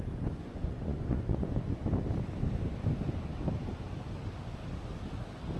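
Wind buffeting the microphone in uneven gusts, with ocean surf breaking behind it.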